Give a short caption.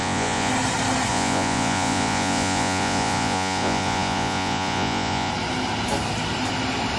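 Diesel engine of a Volvo motor grader running steadily under load as it grades mud.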